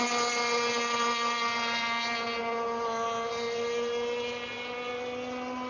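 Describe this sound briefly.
Stock Zenoah 260 two-stroke petrol engine of a Zippkits Bullitt RC thunderboat running flat out on the water, a steady high buzz.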